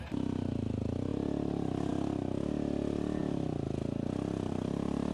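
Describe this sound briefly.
Yamaha WR155R trail bike's single-cylinder engine revving up and down repeatedly as it is ridden over a rutted dirt trail.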